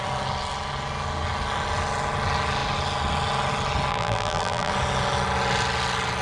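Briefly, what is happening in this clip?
Farm tractor's diesel engine working hard under load as it drags a weight-transfer pulling sled, a steady engine drone.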